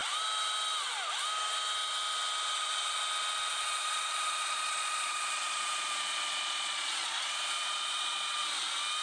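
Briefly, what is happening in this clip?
Stihl MSA 220 C battery chainsaw with a tungsten-tipped chain cutting through a hard Moreton Bay Ash branch.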